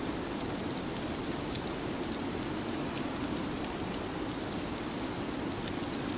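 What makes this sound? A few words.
ambient noise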